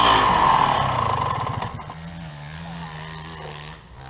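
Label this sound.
motorcycle engine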